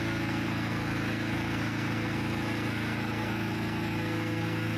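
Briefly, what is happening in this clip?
Large multi-cylinder marine diesel engine running steadily in a tugboat's engine room: a loud, unbroken engine drone made of several steady low pitches.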